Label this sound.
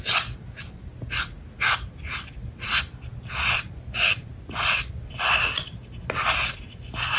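palette knife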